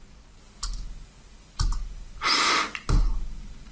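A few separate keystrokes on a computer keyboard, three sharp clicks about a second apart, the last the loudest, with a breath out near the microphone a little after two seconds in.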